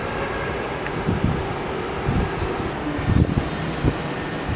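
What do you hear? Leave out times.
Small gasoline engine of a 300cc cab tricycle running steadily with a low hum.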